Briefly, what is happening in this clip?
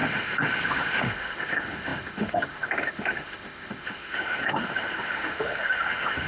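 Kayak paddle strokes dipping and splashing in river water.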